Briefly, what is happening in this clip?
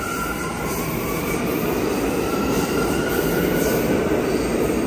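Bombardier R179 subway train pulling out of the station and picking up speed: a whine from its electric traction motors climbs in pitch over a rumble of wheels on rail that grows louder.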